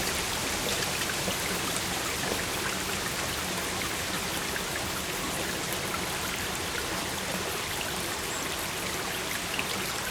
Recorded with a pair of DPA 4060s into an H6 Handy Recorder
New South Wales, Australia, 19 December 2015